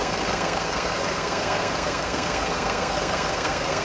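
A motor vehicle engine idling steadily.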